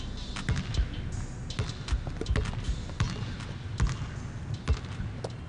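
Basketballs bouncing on a gym floor: a series of sharp, separate bounces at uneven intervals.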